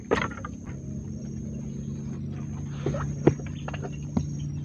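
Scattered faint knocks and clicks as a mesh fish trap holding a caught fish is handled, over a steady high whine and a low hum.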